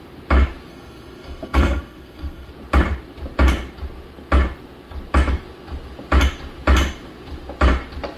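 Dry-erase marker writing on a whiteboard: a string of short taps and scrapes, roughly one or two a second, each with a dull knock from the board.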